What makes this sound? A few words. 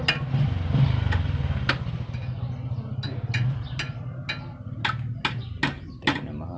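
rooster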